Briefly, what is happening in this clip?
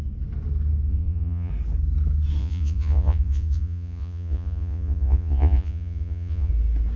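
A steady low rumble.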